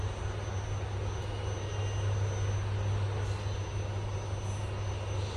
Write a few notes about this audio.
Ignition of a 65 MW electric arc furnace melting scrap into steel at Thy Marcinelle. Binaural. Zoom H2 with OKM ear mics.